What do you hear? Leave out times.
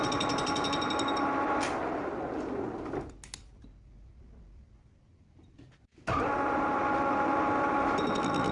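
Metal lathe running with a steady, rapid mechanical whine.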